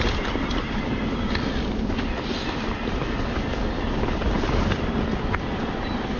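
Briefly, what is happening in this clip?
Mountain bike rolling fast over a leaf-covered dirt trail: tyres on leaves and dirt, with the bike's chain and frame rattling and clicking over bumps.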